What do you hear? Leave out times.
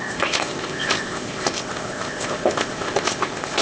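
Homemade glue slime being kneaded and stretched by hand, giving quiet, irregular sticky clicks and pops, with a sharper snap now and then.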